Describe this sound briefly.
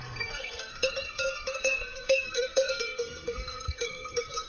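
Bells on livestock clanking and jingling.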